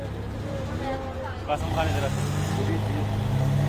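A motor vehicle's engine running close by, a steady low hum that grows louder about halfway through, in street traffic noise.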